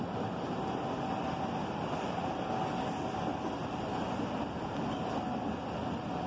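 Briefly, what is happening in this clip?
Steady running noise of an electric commuter train heard from inside the carriage: wheels rolling on the rails, with a faint high steady whine that comes and goes.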